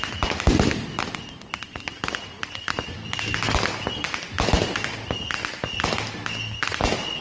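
Aerial fireworks going off in quick succession: dense crackling and popping from many small bursts, with a loud cluster of bangs about half a second in.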